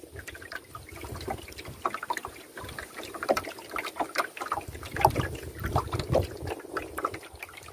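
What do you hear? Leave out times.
Water lapping and trickling against the hull of a small wooden canoe, uneven throughout, with many small splashes and knocks.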